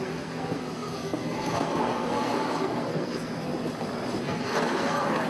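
Steady background noise of a large room, a low hum under an even hiss.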